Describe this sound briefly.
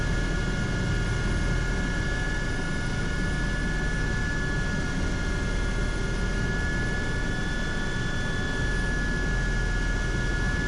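Helicopter turbine engine and main rotor running steadily, heard from inside the cabin, with a constant high whine over the rotor noise.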